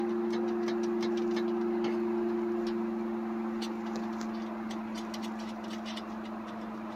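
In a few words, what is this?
ratchet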